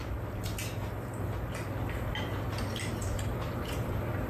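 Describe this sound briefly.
Two people eating from bowls: chopsticks and a spoon clicking lightly against the dishes now and then, with chewing, over a steady low hum.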